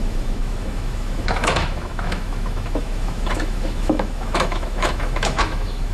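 Footsteps and small knocks at an uneven pace, with fabric rustling, starting about a second in, over a steady low hum.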